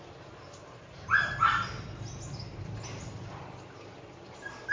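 A dog barking: two quick barks a little over a second in, and another near the end.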